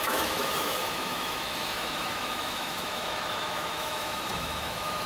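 Cable tray roll forming machine running steadily, with a steady mechanical hum and a thin high whine as the formed steel tray feeds out. A single sharp knock comes about a third of a second in.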